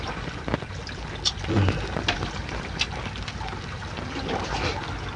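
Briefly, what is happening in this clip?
Tableware clinking during a meal: chopsticks and a plastic ladle tapping a metal pot and bowls as soup is ladled out, in many short sharp clicks over a steady wash of background noise.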